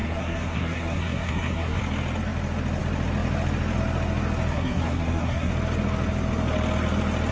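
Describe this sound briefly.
Kioti compact tractor's diesel engine running steadily while driving, heard from the operator's seat, with a steady whine above the engine's low drone.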